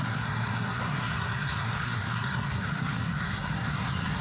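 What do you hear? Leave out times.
Cessna 172G's six-cylinder Continental O-300 piston engine and propeller running steadily at low taxiing power as the aircraft taxis past.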